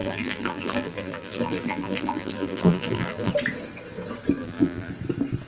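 Water being poured out of a soap dispenser into a sink, splashing and glugging for about four seconds, then thinning to a few separate drips that stop just before the end.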